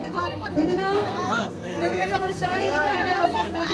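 A crowd talking close around the microphone: many voices overlap in a steady babble of chatter.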